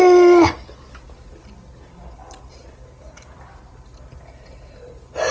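A girl's loud, drawn-out cry lasting under a second at the start, then quiet chewing of crunchy Takis chips with faint small clicks, and a short breathy vocal sound near the end.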